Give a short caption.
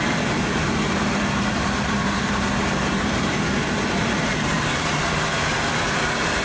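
Claas Lexion 760 combine harvester's diesel engine running steadily at idle, an even, unchanging drone with no speech over it.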